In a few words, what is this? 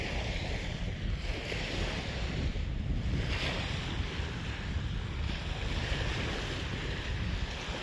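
waves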